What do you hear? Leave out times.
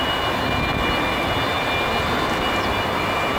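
Distant jet aircraft engines.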